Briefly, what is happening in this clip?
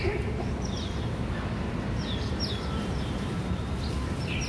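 Small birds chirping, many short falling calls scattered throughout, over a steady low background noise.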